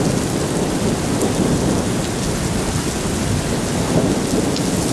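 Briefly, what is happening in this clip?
Heavy rain pouring steadily in a supercell thunderstorm.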